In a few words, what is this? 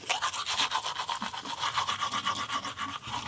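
toothbrush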